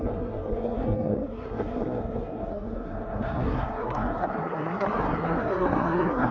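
Wind buffeting the microphone over water rushing and splashing along a sea kayak's hull as it is paddled and surfed on small waves; the hiss of the water grows louder about halfway through.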